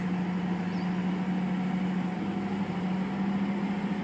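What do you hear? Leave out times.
City bus engine running at a bus stop with a steady low drone, joined by thin high-pitched tones.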